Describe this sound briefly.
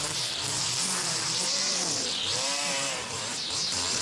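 String trimmer's small engine running and cutting grass.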